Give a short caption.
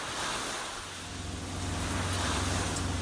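Ocean waves washing.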